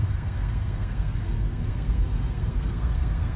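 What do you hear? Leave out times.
Steady low rumble of road noise from a vehicle travelling on a highway.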